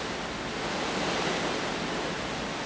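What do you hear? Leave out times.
Steady rushing noise of wind and sea water, with wind buffeting the microphone.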